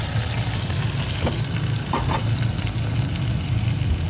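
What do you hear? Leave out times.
Hot desi ghee tadka with cumin seeds and dried red chillies poured onto a pot of kadhi.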